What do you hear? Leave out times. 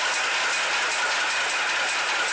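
Praga S5T truck's diesel engine running steadily just after a cold start on a frosty day, loud and unchanging throughout.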